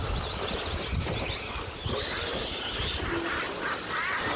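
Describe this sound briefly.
Electric 1/10-scale 2wd stadium trucks racing on a dirt track: motors whining and tyres scrabbling on the dirt, with a few sharp knocks from landings and hits.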